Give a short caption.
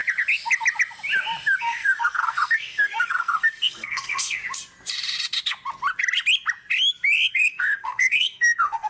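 White-rumped shama (murai batu) singing loudly: a fast, varied run of chirps, whistles and trills broken by sharp clicking notes, going on almost without pause.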